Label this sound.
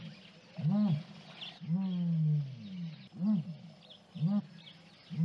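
animal call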